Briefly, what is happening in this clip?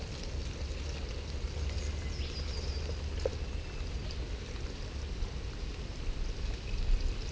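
Water poured from a canvas bag into a millbank bag filter and trickling through the cloth.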